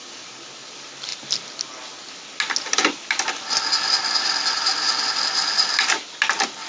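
Sony three-head cassette deck transport clicking as its buttons are pressed and the mechanism engages about two and a half seconds in, then a steady whir as the tape fast-winds. Near the end more clicks come as it switches mode, and the whir starts again.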